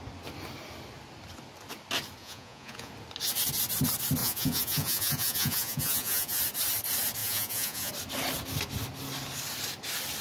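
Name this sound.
rubbing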